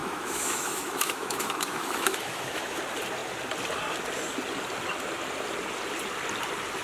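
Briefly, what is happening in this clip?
Shallow rocky stream running, a steady rush of water with occasional small splashes and clicks.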